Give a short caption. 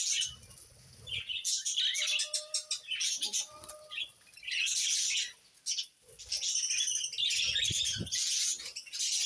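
A flock of budgerigars chattering and chirping without a break, a dense warble of many birds at once.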